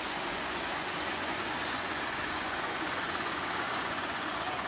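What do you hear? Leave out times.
Fishing boat's engine running steadily as the boat drives through the surf, blended with the rush of waves and water.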